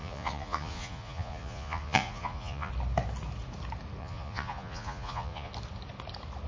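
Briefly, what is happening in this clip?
A yellow Labrador retriever chewing small treats: faint, irregular crunching clicks.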